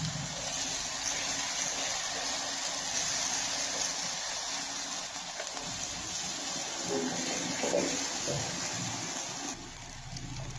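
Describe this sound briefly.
Yogurt-marinated paneer and vegetable pieces sizzling in hot oil in a nonstick frying pan.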